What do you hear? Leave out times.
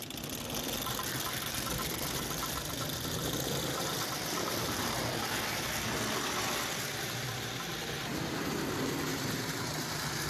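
1909 Bing O gauge live-steam locomotive with an oscillating cylinder running along tinplate track, a fast, steady mechanical chatter with a hiss.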